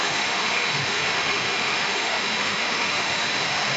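Steady, faint hiss of background noise from a home webcam microphone, with a faint steady hum.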